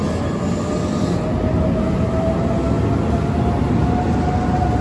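Keihan 9000 series electric train pulling away from the platform: a steady rumble of wheels and running gear, with a thin electric whine from the drive that slowly rises in pitch as the train gathers speed.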